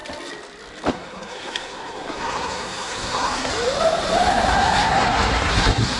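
Electric dirt bike accelerating on a dirt track: its motor whine rises in pitch while the tyre and track noise builds and gets louder. A single sharp knock comes about half a second in.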